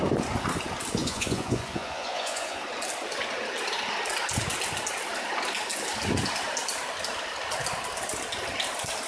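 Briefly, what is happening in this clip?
Heavy thunderstorm rain pouring steadily.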